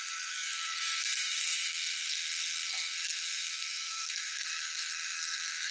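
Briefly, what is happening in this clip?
Silvercrest SMT 3 A1 precision hair trimmer running with a steady high-pitched buzz while its head is worked over the hair on the back of a hand, with faint ticks here and there.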